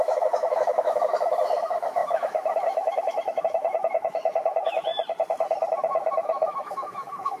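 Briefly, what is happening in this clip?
Cururu toad calling.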